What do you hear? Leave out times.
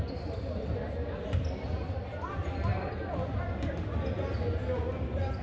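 Basketball bouncing on a gym's hardwood floor during a game, with a steady hubbub of player and spectator chatter echoing around a large hall.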